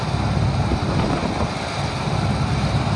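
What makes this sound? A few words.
golf cart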